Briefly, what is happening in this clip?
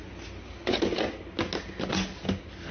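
Plastic lid being pressed onto a plastic food container: soft handling rustle.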